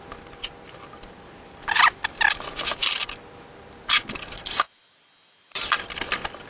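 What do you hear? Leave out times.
Intermittent handling noise: clicks, rustles and scrapes of hands working antenna cables, SMA connectors and a thin metal rod into a foam model-plane fuselage.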